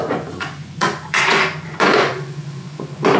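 About five light knocks and clicks as the stainless-steel bowl of a Russell Hobbs stand mixer is seated on its plastic base and the mixer is handled; the motor is not yet running.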